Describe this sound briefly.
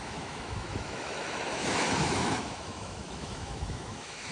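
Surf washing onto a sandy beach, with wind rushing over the microphone.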